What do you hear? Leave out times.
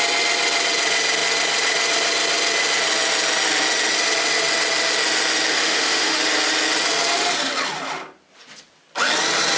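Cordless drill running steadily as its bit bores through a cardboard tube.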